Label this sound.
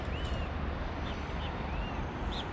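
bird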